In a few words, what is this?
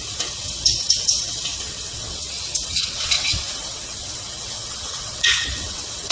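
frying oil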